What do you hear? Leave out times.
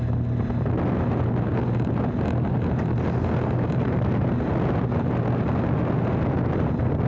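Carrier outdoor air-conditioner condensing unit running: a steady hum from its Bristol reciprocating compressor over the rushing air of the condenser fan, a compressor that the owner believes is close to failing.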